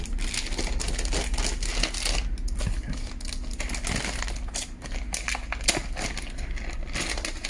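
Clear plastic wrapping being pulled and peeled off a new laptop by hand, crinkling and rustling with many irregular sharp crackles.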